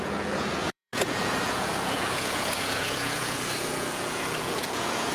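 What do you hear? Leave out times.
Steady outdoor background noise like road traffic, with a few faint clicks.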